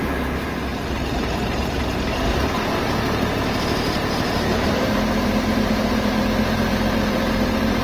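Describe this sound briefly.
Boat engine running steadily.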